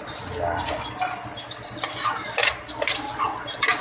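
Metal spoon clicking against a metal cooking pot a few times as garlic and ginger are stirred into hot oil, with frying sizzle rising near the end.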